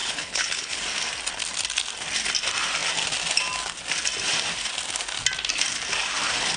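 Crisp baked honey-cake layer trimmings crunching and crackling as they are crumbled by hand into a pan, with a dense run of small cracks and clicks throughout.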